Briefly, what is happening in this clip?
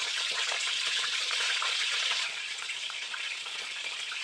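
Fresh curry leaves sizzling and crackling in hot oil in a kadai, a dense spitting hiss full of tiny pops as their moisture hits the oil.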